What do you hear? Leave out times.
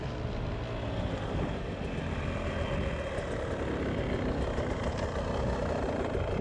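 Beta RR 300 single-cylinder two-stroke engine. It runs unevenly at lower revs.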